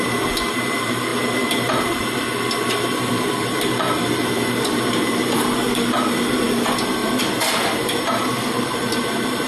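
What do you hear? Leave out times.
Gallmeyer & Livingston No. 35 surface grinder running under power, with a steady hum from its motor and hydraulics.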